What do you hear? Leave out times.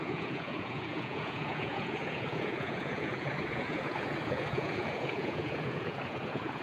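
Shallow rocky stream gushing over stones into a pool: a steady rushing and splashing of water.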